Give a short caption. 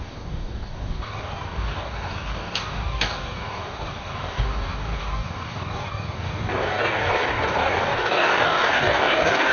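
A few spoon clinks against a steel bowl.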